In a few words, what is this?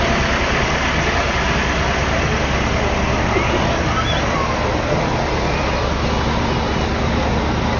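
tractor engine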